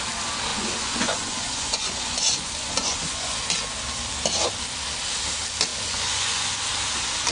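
Sliced bitter melon sizzling in hot oil in a wok while a spatula stirs it. The spatula scrapes and clinks against the pan every second or so over a steady sizzle.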